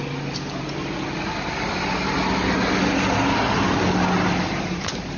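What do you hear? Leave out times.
A passing road vehicle swells up and fades away over a steady low hum.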